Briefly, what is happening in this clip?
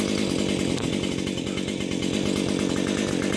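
Husqvarna 550 XPG two-stroke chainsaw idling steadily.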